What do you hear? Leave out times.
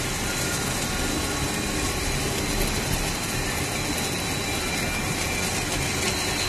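Corn-chip extrusion production line machinery running steadily: an even mechanical hum and hiss with a faint, steady high-pitched whine.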